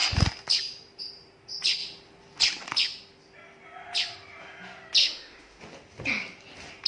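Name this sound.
weaver bird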